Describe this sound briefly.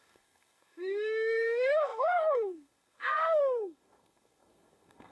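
High, drawn-out whoops from a snowboarder.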